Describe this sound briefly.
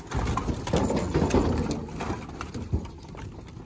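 Split hardwood firewood tumbling out of a tipped wooden crate into a truck's wooden-sided bed, the pieces clattering and knocking against each other and the boards in surges.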